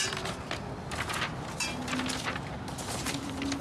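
Handling noise: black metal frame tubes knocking lightly against each other and a sheet of paper rustling, as scattered clicks and rustles, the sharpest just after the start and a little before two seconds in.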